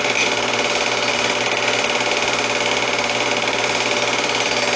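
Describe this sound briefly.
Home-movie film projector running.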